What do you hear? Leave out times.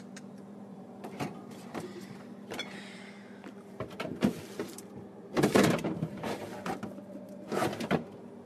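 Steady low hum of a refrigerator with its door open, with scattered knocks and clinks of jars and bottles handled on its wire shelves.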